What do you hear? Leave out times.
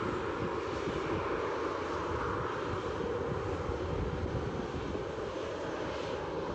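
Boeing 737's CFM56 turbofan engines running steadily as the airliner rolls along the runway, a continuous jet roar with no spool-up. Gusty wind rumbles on the microphone underneath.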